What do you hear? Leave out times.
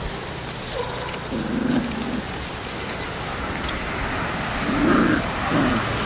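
Puppies growling low in short bouts as they tug and wrestle over a toy.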